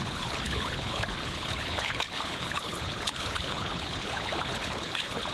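Shallow stream water running and splashing around a metal frying pan, with many small gritty clicks as wet stream sand is scrubbed around the inside of the pan and rinsed out.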